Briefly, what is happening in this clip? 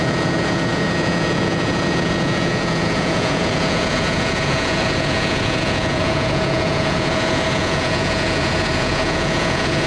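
Tour helicopter's turbine engine and rotor running in steady cruise flight, heard from inside the cabin as a loud, even rush with steady whining tones over it.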